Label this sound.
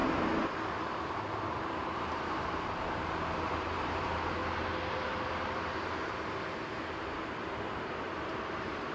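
jet engine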